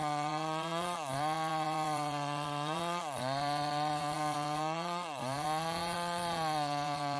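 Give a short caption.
Chainsaw running at high revs.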